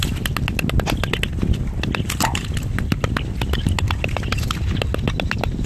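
Dry, hard clay soil clods being broken up and crumbled with gloved hands and a small hand tool: quick, irregular crunching and crackling clicks, with a louder rustle near the end.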